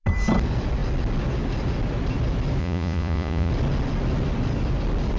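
Steady road and engine noise from a car driving at speed on a highway, as picked up by a dashcam inside the car. The sound drops out briefly near the start.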